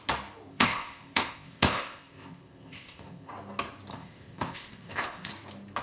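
Knife chopping through raw crab shell onto a plastic cutting board. There are about five hard chops roughly half a second apart, then lighter, quicker taps from about two and a half seconds in.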